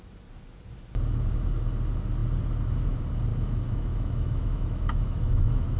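Car engine and road rumble heard from inside a moving car's cabin, starting suddenly about a second in after a faint, quiet stretch. A brief high chirp sounds near the end.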